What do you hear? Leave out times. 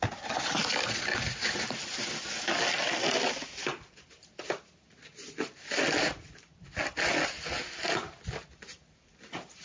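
Plastic snow shovel scraping and crunching through snow in several strokes.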